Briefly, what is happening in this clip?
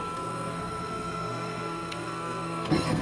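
Stepper motors of a Shapeoko CNC router whining as the gantry moves the spindle across the bed, the pitch shifting with each move.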